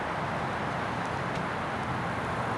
Rest Area No. 22 I-75 Southbound, Monroe County, GA, USA - Rest Stop Ambiance
A recording of a rest stop in which cars and trucks can be heard pulling in and out. Given the close proximity to the highway, the roar of traffic is constant. Some minor processing was done in post.
[Tascam Dr-100mkiii, on-board uni mics]